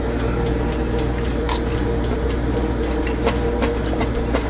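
Steady low room hum with a few faint, sharp clicks scattered through it.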